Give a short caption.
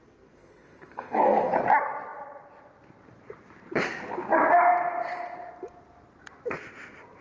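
A dog barking during rough play with a pig, four separate barks or bark bursts. The first two are the loudest, and each trails off with an echo in the large hall.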